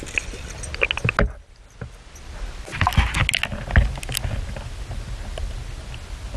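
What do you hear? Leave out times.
Underwater audio from a Water Wolf fishing-line camera being pulled through the water: a steady low rush of water against the housing, with scattered clicks and knocks.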